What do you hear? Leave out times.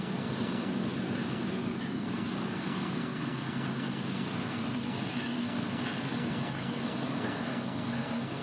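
BNSF GE diesel locomotives working hard under load, pulling an eastbound double-stack intermodal train up a mountain grade: a loud, steady engine drone as they approach and pass.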